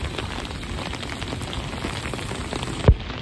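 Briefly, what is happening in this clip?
Steady rainfall, a dense patter of drops, with two louder sharp taps.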